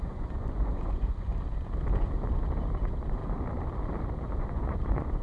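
Steady wind buffeting the microphone of a camera carried in a moving vehicle, a low rumble mixed with road and vehicle noise.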